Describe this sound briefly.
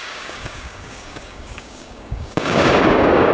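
Eclipse firework rocket.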